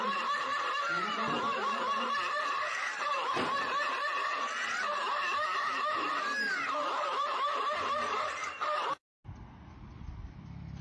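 A high, wavering, voice-like sound runs on without a break, then cuts off abruptly. After it, a Toyota Supra's engine rumbles low, growing louder as the car approaches.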